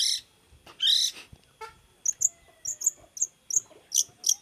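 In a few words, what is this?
bird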